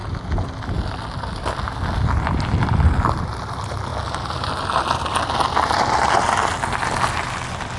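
Wind buffeting the microphone, footsteps scuffing on asphalt, and a car rolling slowly nearby, its noise swelling about two-thirds of the way through.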